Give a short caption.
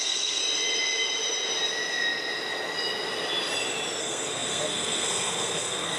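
Double-stack intermodal freight cars rolling across a steel bridge, their wheels squealing in several long, steady high tones.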